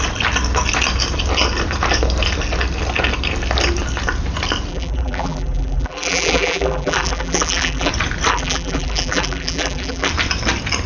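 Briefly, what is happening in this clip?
Close-miked eating sounds of Busan milmyeon cold wheat noodles and dumplings.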